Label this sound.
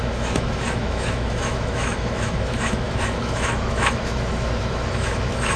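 hand tools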